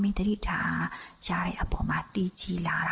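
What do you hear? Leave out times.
Only speech: a woman talking steadily in Burmese into a close microphone.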